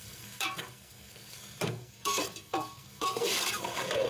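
A metal spoon stirs beef chunks frying in oil and spices in a metal pot, scraping and knocking against the pot about five times over a steady frying sizzle.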